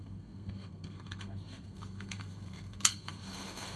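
Small clicks and knocks of firearms and their parts being handled with gloved hands, with one sharp, loud click about three seconds in, over a faint low hum.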